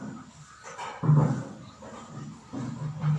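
An animal's voice, most like a dog's: several short, low vocal sounds in a row, the loudest about a second in.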